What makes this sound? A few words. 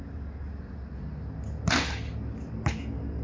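basketball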